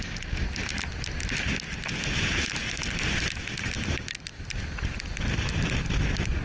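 Heavy storm surf breaking along a rocky shore, a continuous hissing rush that swells briefly in the first half, with wind buffeting the microphone in an uneven low rumble. Many sharp ticks throughout from drops of rain or blown spray striking the camera.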